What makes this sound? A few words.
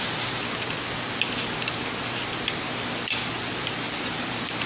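circuit boards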